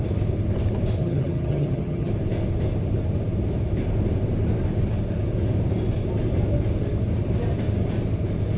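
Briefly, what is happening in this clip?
ED4MK electric multiple unit running along the track, heard from inside the carriage: a steady low rumble of wheels and running gear.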